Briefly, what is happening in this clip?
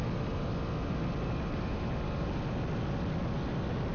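Honda NT1100's parallel-twin engine running at highway speed under a heavy rush of wind noise.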